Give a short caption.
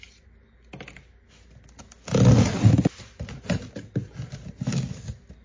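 Cardboard shipping box being opened by hand: tearing, scraping and rustling of cardboard flaps and plastic packaging, with a few knocks as the box is handled.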